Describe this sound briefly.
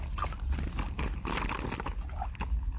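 Shallow seawater sloshing and splashing irregularly as fish are worked out of a fish corral.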